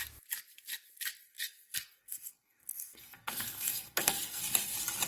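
Hand salt grinder cracking pink Himalayan salt in short twists, about three a second, then a spoon stirring oil-coated pumpkin seeds in a stainless steel saucepan, a dense rattle of seeds with a couple of clicks of the spoon on the pot.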